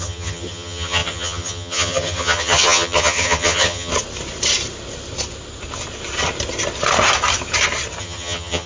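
Rustling and crinkling of Canadian polymer banknotes and a clear plastic zipper pouch in a budget binder being handled. It comes in two flurries of short crackles, about one and a half seconds in and again about six and a half seconds in.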